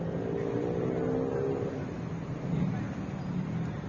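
Street traffic noise: car engines running with a steady low hum, mixed with people's voices.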